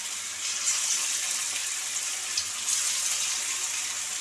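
Elephant foot yam patties (ol bora) deep-frying in hot oil in a wok: a steady sizzle with a few crackles.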